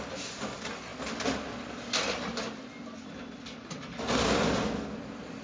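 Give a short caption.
Front-loading garbage truck's engine running and rising and falling in pitch as it works the hydraulic forks, lifting a dumpster over the cab to empty it into the hopper and lowering it again.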